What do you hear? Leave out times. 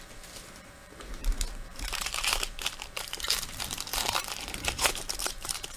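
Wrapper of a baseball card pack being torn open and crinkled by hand.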